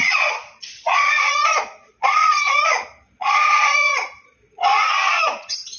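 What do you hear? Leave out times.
Black Kadaknath chicken squawking loudly and repeatedly while it is held and handled.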